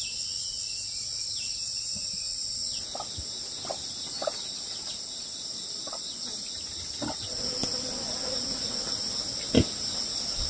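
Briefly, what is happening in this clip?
Steady high-pitched chorus of insects, with scattered soft clicks and knocks.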